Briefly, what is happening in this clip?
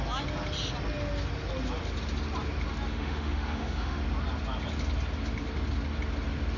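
Inside the carriage of a moving diesel passenger train: a steady low rumble from the engines and wheels on the track.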